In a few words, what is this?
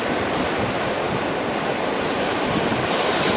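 ocean surf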